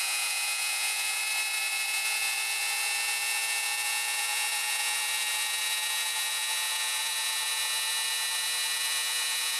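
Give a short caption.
Compressed-air-driven Tesla turbine and the generator it drives spinning up.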